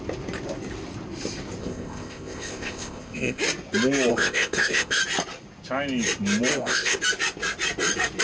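Hand file rasping back and forth on a small metal sail track slide, filing it down so it will fit the mast track. Quick, even strokes, faster and louder in the second half at about three or four a second.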